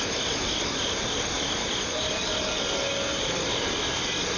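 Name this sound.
insect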